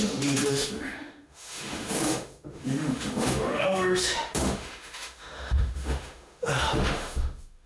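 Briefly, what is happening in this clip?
Blue painter's tape pulled off the roll in a series of short rips and pressed along the panel seams of a tub surround.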